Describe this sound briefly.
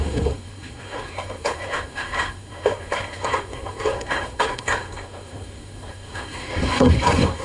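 Hand work at a metal lathe chuck on a brass pen part. First comes light, evenly spaced clicking as a hand tap is turned into the brass.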